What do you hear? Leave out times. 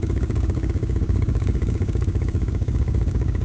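CFMoto CForce 850 XC ATV's V-twin engine running under way, its pitch climbing and falling as the throttle is worked.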